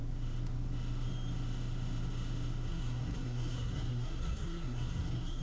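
Montgomery hydraulic elevator: a steady low hum with a faint hiss from inside the cab.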